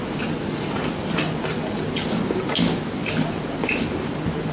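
Close-up eating sounds: soft wet chewing and mouth clicks, with fingers mixing rice and fish curry on a steel plate. Scattered short clicks and squishes, the loudest a little under three seconds in.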